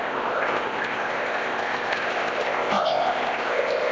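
Audience applauding steadily, with voices mixed into the crowd noise.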